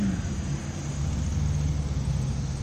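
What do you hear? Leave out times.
Diesel engine of heavy earthmoving machinery running steadily: a low, even drone.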